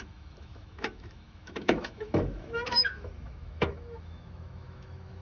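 The driver's door of a Chevrolet El Camino being opened: a series of clicks and knocks from the latch and hinge, loudest about one and a half seconds in, over a steady low rumble.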